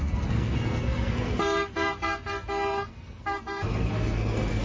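A vehicle horn honks in a quick run of about seven short toots, starting about one and a half seconds in and lasting about two seconds, over the low, steady engine rumble of racing trucks rolling slowly past.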